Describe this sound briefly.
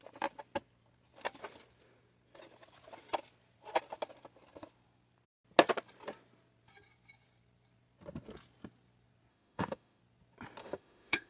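Scattered metal clinks and knocks at irregular intervals as a sheet-metal portable butane stove is handled and moved about, with a few sharper clanks.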